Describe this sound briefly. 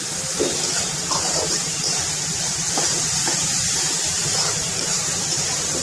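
Spice paste and shrimp sizzling steadily as they fry in an oiled wok, with short scrapes of a spatula stirring now and then.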